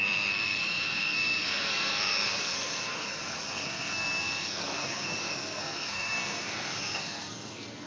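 1500 W fiber laser welding machine running: a steady high whine over a hiss, which falls in pitch and fades about seven and a half seconds in.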